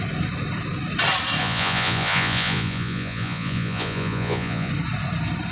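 A steady low mechanical hum from the kitchen, with a burst of hissing noise from about a half to two and a half seconds in and a couple of light clicks later, as a metal lid goes on a pan of rice on the stove.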